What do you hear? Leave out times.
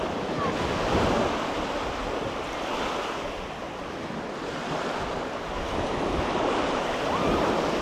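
Surf breaking and washing up the beach, swelling and ebbing.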